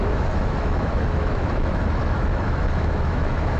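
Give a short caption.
Steady cabin noise of a moving car picked up by a dash camera's microphone.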